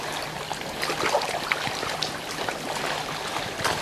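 Small waves on calm Lake Superior lapping gently at the shore: a soft, steady wash with small splashes.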